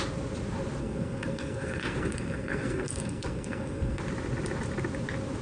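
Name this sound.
paper handling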